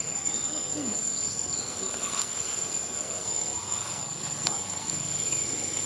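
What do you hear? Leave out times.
An insect's steady, high-pitched drone, one unbroken tone, with a few soft crackles in dry leaf litter.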